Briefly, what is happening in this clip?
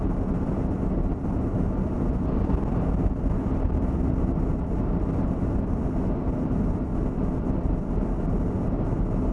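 Steady road and engine noise of a moving vehicle heard from inside the cabin, an even low rumble with no sudden events.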